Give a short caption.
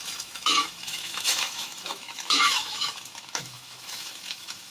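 Metal spatula scraping and knocking against a stainless steel wok while pieces of chive omelette are turned.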